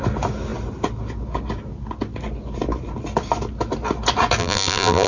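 Hands working at the packaging of a small skincare brush attachment: faint scratching and clicking, which turns into a busy run of scratches and clicks about four seconds in, with one sharp knock just after five seconds.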